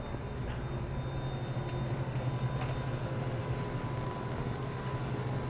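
A steady low mechanical hum with a faint thin tone above it over even background noise.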